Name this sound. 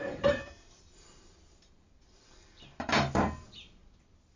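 metal frame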